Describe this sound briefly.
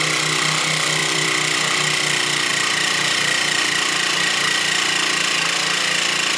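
Handheld electric vacuum food sealer running on a glass jar's sealing lid, pumping the air out of the jar.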